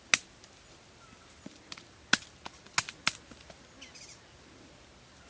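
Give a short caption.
Hands slapping and patting wet mud onto a stick frame: sharp slaps in quick runs of several at a time, with short pauses between.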